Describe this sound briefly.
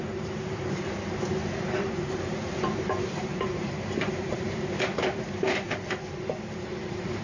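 Wooden spatula stirring and scraping spiced onion-tomato masala as it fries in a pressure cooker, with irregular knocks against the pot over a steady sizzle. A steady low hum runs underneath.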